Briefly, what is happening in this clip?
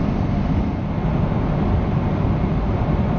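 Boeing 777-300ER cabin noise in cruise: a steady, even roar of engine and airflow, heaviest in the low rumble, with a thin steady whine above it.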